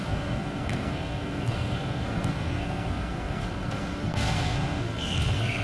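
A ball bounced on a wooden gym floor at a steady pace, about one bounce every three-quarters of a second, echoing in a large hall. A louder smack of a ball comes about four seconds in.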